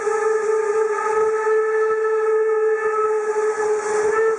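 Steam locomotive whistle blowing one long, steady note that cuts off shortly before the end, over a constant hiss of steam.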